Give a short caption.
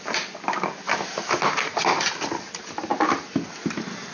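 Irregular clicks and knocks of a hard plastic disc toy and dog claws on a wooden floor as Shiba Inu puppies paw and mouth the toy, with some scraping between them.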